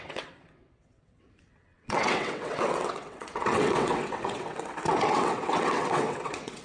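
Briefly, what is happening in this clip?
A raccoon working a plastic soda bottle with its paws and teeth: dense crackling and clicking of the plastic, as it twists and bites the cap off.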